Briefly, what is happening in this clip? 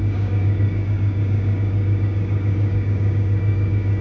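Tracked tractor (Fendt 1167 Vario MT) running steadily under way while towing an air drill: a loud, steady drone with an engine hum.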